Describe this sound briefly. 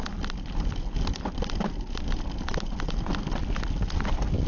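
Hardtail mountain bike rolling over a gravel forest trail, heard through a camera taped to the handlebars: a constant clatter of irregular knocks and rattles as the bars jolt over the stones, over a low rumble.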